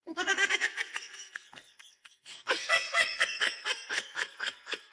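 A person laughing: a fast run of high-pitched giggles that breaks off briefly about two seconds in, then picks up again.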